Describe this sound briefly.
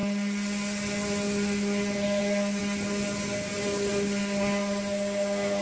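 Electric random orbit sander switching on.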